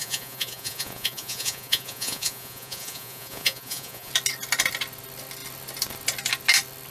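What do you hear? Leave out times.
Scattered small metallic clicks and clinks of bolts and nuts being handled and threaded by hand into a steel wheel bracket on a plywood board, over a faint steady hum.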